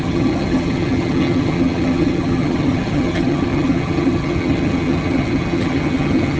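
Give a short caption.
Steady engine roar of a Boeing 767-300ER's turbofans heard from inside the cabin during the climb after takeoff, a heavy low rumble with a few faint steady whining tones over it.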